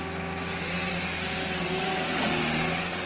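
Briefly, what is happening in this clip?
Caterpillar skid-steer loader's diesel engine running steadily close by while the machine maneuvers.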